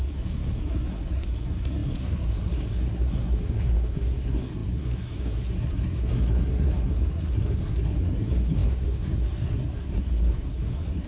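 Steady low rumble of a car driving on a wet road, the engine and tyre noise heard from inside the cabin.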